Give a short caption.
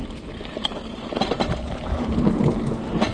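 Mountain bike ridden fast over a dirt singletrack: a continuous rumble of tyres on dirt, with the bike rattling and many sharp knocks as it goes over bumps and roots.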